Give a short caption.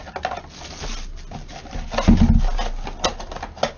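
Clear plastic wrapping crinkling and tearing as hands unwrap a baseball, with a few dull thumps from handling.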